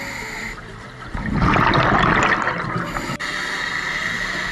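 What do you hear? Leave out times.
A scuba diver's regulator exhaling underwater.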